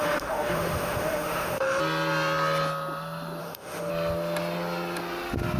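Radio-controlled model airplane's motor and propeller droning steadily overhead at an even pitch. The drone jumps in pitch and level about one and a half seconds in, and a run of loud bumps and rustles near the end covers it.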